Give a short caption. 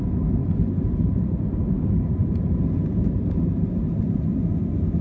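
Jet airliner engines at takeoff and climb power, heard inside the passenger cabin: a steady low rumble with a faint steady high tone above it.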